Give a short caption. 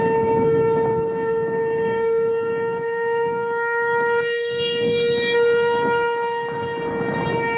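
Outdoor tornado warning siren sounding one long, steady, unbroken tone, its upper overtones fading in and out.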